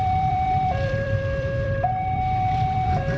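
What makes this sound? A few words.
crossing alarm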